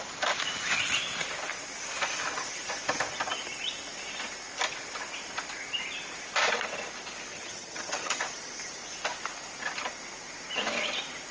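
Forest ambience with a steady high hiss of insects, broken by scattered knocks and rustles. The loudest is a sharp knock about six and a half seconds in.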